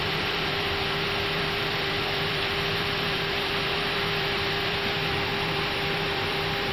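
Steady cockpit noise of an Airbus A320 on the ground: an even hiss with a constant hum.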